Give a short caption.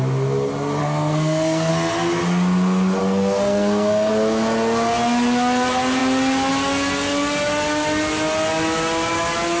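Porsche 718 Cayman GT4 4.0's naturally aspirated flat-six, on a straight-through JCR Inconel and titanium race exhaust with no silencer, running on a chassis dyno. It holds low, fairly steady revs with a few small changes in pitch.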